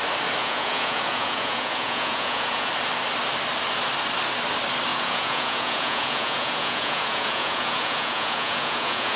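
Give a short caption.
Chicken processing line machinery running steadily: a constant rush of water-like noise with a faint steady hum underneath.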